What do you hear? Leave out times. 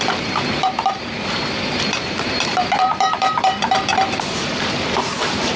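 Metal utensils clanking and scraping against woks and pans: many sharp clanks at irregular intervals over a steady background hiss.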